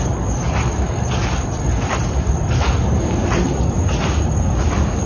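Night insects, crickets, trilling: a steady high-pitched trill with a higher pulsing chirp about twice a second.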